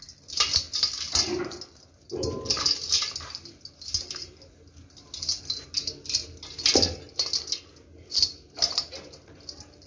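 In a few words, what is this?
crumbling dirt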